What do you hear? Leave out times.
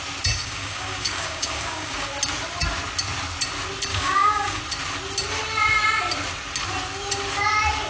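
String beans and meat sizzling as they are stir-fried over high heat in a stainless steel pot. Chopsticks click and scrape against the pot's side at irregular moments throughout.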